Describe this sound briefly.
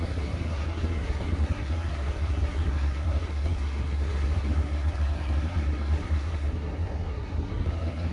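Steady low drone of a 1986 Fleetwood Southwind motorhome's engine and road noise, heard from inside the cab while it drives along.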